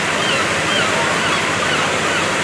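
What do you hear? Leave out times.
Steady outdoor rushing noise on a rugby pitch, with faint short high chirps or distant calls repeating through it.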